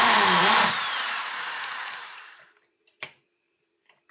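Electric drill boring a hole through a thin aluminium plate, its motor pitch dipping and rising as the bit bites. About a second in the trigger is released and the drill winds down over the next two seconds, followed by a single sharp click and a few light knocks.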